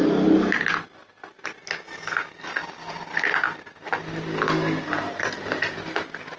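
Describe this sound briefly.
Close-miked crunching and chewing of hand-made khadiya chalk: a long string of sharp, dry crunches, with denser stretches of grinding chews a few times.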